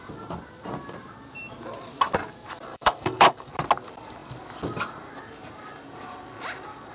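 Groceries and a full shopping bag being handled: a run of sharp knocks and clunks, densest in the middle, with a few single knocks before and after.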